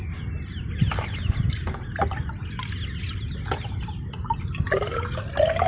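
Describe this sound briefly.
Water trickling from a plastic measuring cylinder into the water-filled inner ring of a double-ring infiltrometer, topping it up to replace what has soaked into the soil.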